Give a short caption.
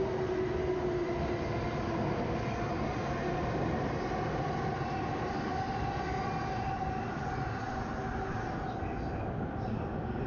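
E231-series electric commuter trains running alongside the platform, one pulling out and another pulling in.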